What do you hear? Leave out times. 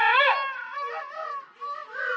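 King penguins calling.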